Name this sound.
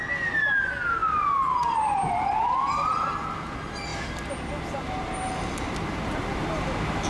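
siren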